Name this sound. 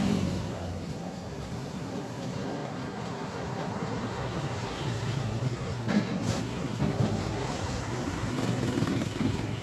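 miter saw housing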